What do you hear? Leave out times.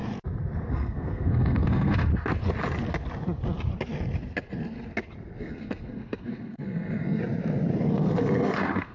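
Skateboard wheels rolling on asphalt. The rumble swells and fades several times as the board passes close, with sharp clacks of the board hitting the ground and the curb.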